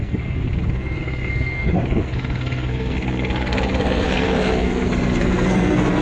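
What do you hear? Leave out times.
Firefighting helicopter flying low past.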